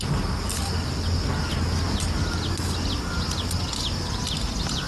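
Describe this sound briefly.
Fresh pea pods being split and shelled by hand, with small scattered clicks as the pods snap and peas drop onto a steel plate. A steady high hum and a few short chirps sit underneath.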